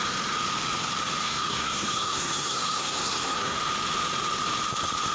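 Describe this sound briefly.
Band saw running steadily and cutting short acacia log sections, a continuous machine noise with a steady high-pitched whine.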